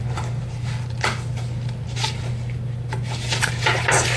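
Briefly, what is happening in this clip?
Paper pages of a picture book being handled and turned.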